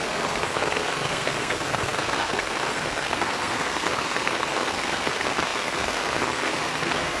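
Steady rain falling on water and leaves, an even hiss with no breaks.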